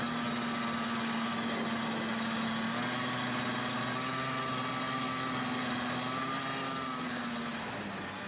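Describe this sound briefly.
Vintage two-stroke snowmobile engine running at a steady high pitch under way, with small rises and falls in revs.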